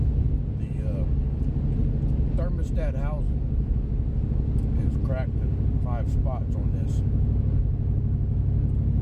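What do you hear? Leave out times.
Car cabin noise while driving: a steady road and engine rumble.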